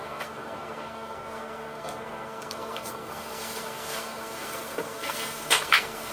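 Steady machinery hum of an express passenger boat under way, holding several fixed tones, with scattered light clicks and two sharper knocks near the end.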